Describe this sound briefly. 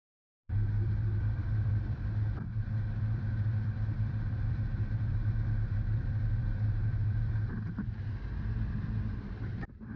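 Small fishing boat's engine running steadily at speed, a loud low hum.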